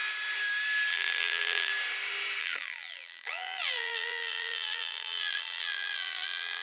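A track saw runs through a door along its guide rail, then winds down about two and a half seconds in. Half a second later a cordless power planer starts with a rising whine and runs on, its pitch wavering as it shaves the door's edge down to height.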